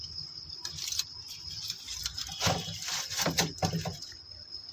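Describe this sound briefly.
Foil-covered paper-cup ice-cream moulds handled in a freezer.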